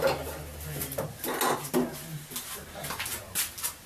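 Steel pipe clamps knocking and clattering against a wooden workbench top as they are handled and adjusted: a string of separate knocks, the sharpest a little over a second in.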